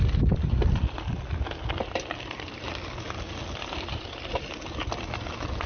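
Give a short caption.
Bicycle tyres rolling over gravel and dirt, a steady crunching patter of small stones.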